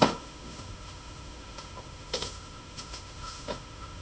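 Cardboard toy box with a clear plastic window being handled and turned over by hand: one sharp knock just after the start, then a few light taps and clicks.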